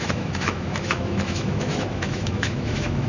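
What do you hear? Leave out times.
Tarot deck being shuffled by hand.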